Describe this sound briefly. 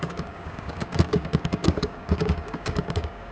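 Typing on a computer keyboard in quick runs of keystrokes broken by short pauses.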